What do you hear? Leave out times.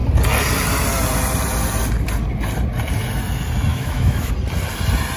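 Mini remote-control speedboat running at speed across the water.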